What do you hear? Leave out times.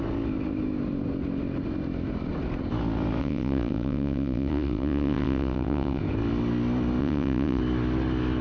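Single-cylinder four-stroke trail motorcycle engine running while riding, mostly steady.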